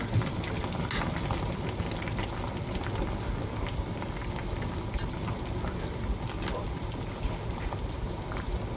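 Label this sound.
boiling pot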